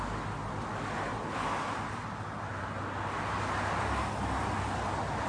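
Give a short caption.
Very noisy road traffic: a steady stream of cars passing close by on the bridge deck, their tyres hissing and engines humming.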